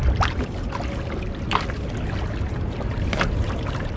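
Choppy sea water slapping and splashing against a kayak's hull, a few sharp splashes standing out, over a low wind rumble on the microphone.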